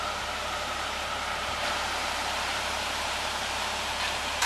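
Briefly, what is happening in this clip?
Concrete mixer truck running steadily while wet concrete slides down its chute into the sidewalk form, with a few sharp clinks of shovels and rakes on the concrete and forms.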